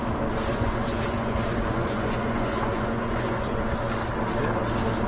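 Soft rubbing and rustling of gloved hands stretching pizza dough on an aluminium pizza peel, over a steady machine hum.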